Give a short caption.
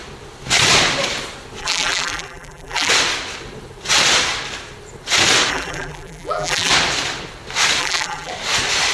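A person bouncing high on a trampoline.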